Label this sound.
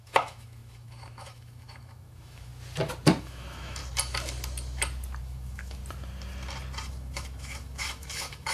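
hand tools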